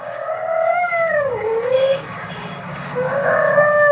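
An animal crying out twice in long, drawn-out calls that rise and then fall in pitch, each lasting one to two seconds.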